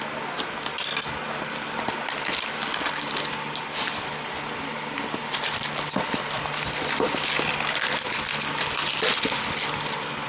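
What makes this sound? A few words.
plastic wrap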